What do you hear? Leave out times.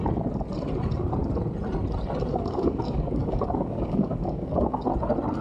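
Polini Thor 130 single-cylinder two-stroke paramotor engine running steadily in flight, heard as a low rumble mixed with wind buffeting the microphone.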